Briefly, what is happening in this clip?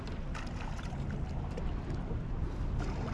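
Steady wind noise on the microphone aboard a small aluminium boat, with water moving against the hull. A few sharp clicks cut through it.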